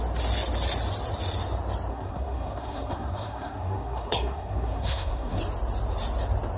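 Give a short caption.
Small clinks and rustles of glass jars and a plastic bowl being handled, scattered short clicks over a steady low rumble.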